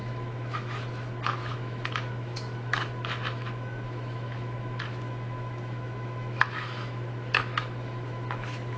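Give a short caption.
Chef's knife cutting raw pork tenderloin on a plastic cutting board: scattered sharp taps and clicks of the blade on the board.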